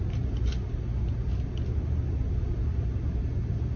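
Steady low rumble of body-shop background machinery, with a few faint light clicks in the first two seconds as the slide hammer and dent-repair power gun are handled.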